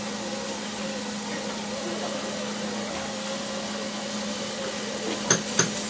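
Dentist office room tone: a steady hum and hiss of running equipment, with two sharp clicks near the end followed by a short falling whine.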